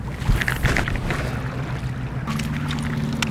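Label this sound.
motor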